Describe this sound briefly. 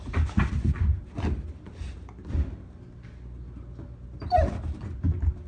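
A black Labrador giving soft, stifled "inside barks" and whines while waiting to have her toy thrown.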